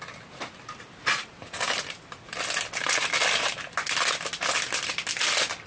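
Plastic crinkling and rustling in quick irregular crackles as packaging or a plastic bag is handled, starting about one and a half seconds in and getting busier toward the end.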